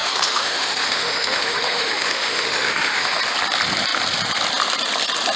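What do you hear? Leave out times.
Steady hiss and splatter of fountain water jets arcing into a pool and falling onto the water and wet concrete.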